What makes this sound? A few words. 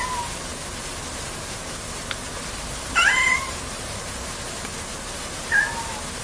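cat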